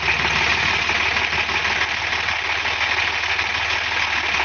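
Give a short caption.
Sonalika DI-50 RX tractor's diesel engine running steadily at a low, even speed, with no revving.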